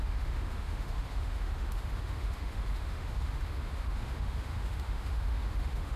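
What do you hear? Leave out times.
Heavy rain falling steadily on leaves: a dense, even hiss with a low rumble underneath and occasional sharper drop ticks.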